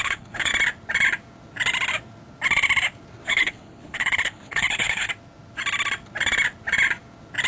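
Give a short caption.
Raccoon screams.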